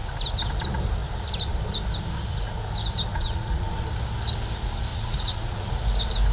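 Small birds chirping in short, high notes that come in quick clusters, over a steady low rumble.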